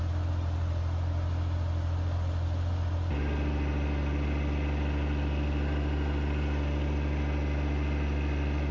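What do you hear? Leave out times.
John Deere 1026R subcompact tractor's three-cylinder diesel engine running steadily as the tractor drives along.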